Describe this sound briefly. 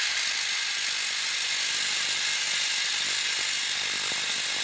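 Corded electric drill fitted with a small worn abrasive cutting disc, switched on and running at full speed with a loud, high-pitched grinding whine as the disc cuts into the workpiece.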